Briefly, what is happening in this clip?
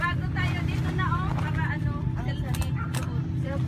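People's voices, talking and exclaiming, over a steady low hum that runs underneath throughout.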